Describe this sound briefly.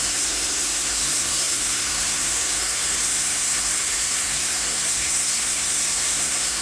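Seaplane's engines and propellers running steadily, loud inside the cockpit, as the aircraft moves across the water. A few short surges of rushing noise ride on top.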